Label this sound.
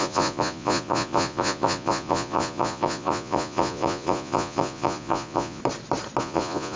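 pencil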